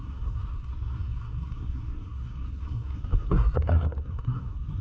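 Boat's engine running with a steady low drone, and a short cluster of knocks and clatter a little past halfway.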